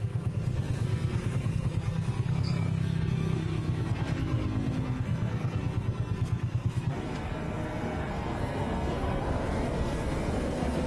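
A motor engine running with a regular low pulse. About seven seconds in it changes to a broader, steadier rushing noise.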